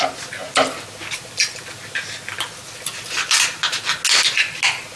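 Kitchen shears working on king crab leg shell: a few scattered sharp clicks and snaps, then a quick run of them about three and a half seconds in, the loudest near four and a half seconds.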